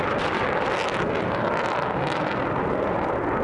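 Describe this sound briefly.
F-15 Eagle fighter jet's twin engines rumbling loudly as the jet flies away after a low pass overhead.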